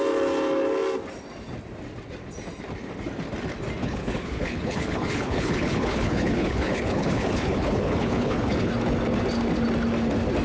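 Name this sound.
steam train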